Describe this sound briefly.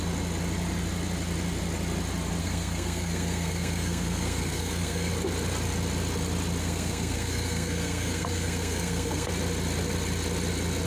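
Audi R8's 5.2-litre V10 idling steadily, heard close up over the open engine bay.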